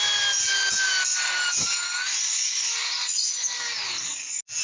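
Electric drill running, spinning a wooden knife handle held in its chuck as a makeshift lathe while the wood is shaped. The motor's whine sags a little in pitch under load over a scraping noise, with a few sharp knocks in the first two seconds, and the sound breaks off for an instant near the end.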